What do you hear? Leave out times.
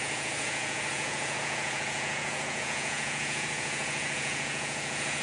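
Paint spray gun hissing steadily.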